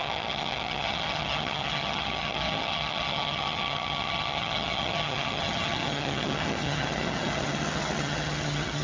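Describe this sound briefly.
Boeing 737 cargo jet's turbofan engines during landing.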